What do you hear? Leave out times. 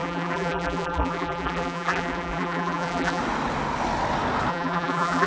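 City road traffic: a steady wash of cars passing.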